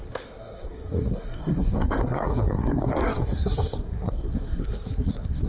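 A single sharp crack of a bat striking a pitched ball about half a second in, followed by gusts of wind rushing over the microphone.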